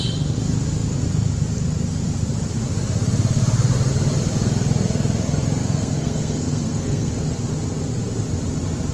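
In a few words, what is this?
traffic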